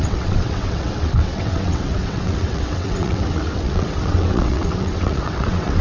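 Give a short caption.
Wind buffeting the microphone: a low, uneven rumble.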